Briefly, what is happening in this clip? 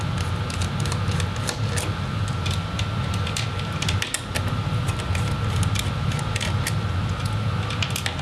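Small screwdriver clicking and scraping on the metal display hinges of a Dell Inspiron 15 7567 as their Phillips screws are backed out.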